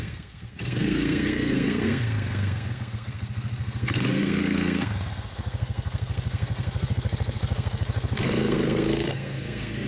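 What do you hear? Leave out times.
1998 Honda Fourtrax 300 4x4 ATV's single-cylinder four-stroke engine, revving up and dropping back several times as the quad is ridden short distances and brought to a stop.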